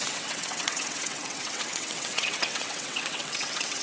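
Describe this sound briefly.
Automatic small-bottle filling, plugging, capping and labeling line running: a steady mechanical clatter with frequent sharp clicks of bottles and moving parts.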